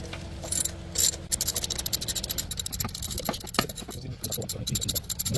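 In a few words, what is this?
ratchet wrench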